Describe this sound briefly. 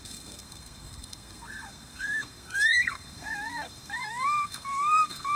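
Three-week-old Shiba Inu puppy squealing.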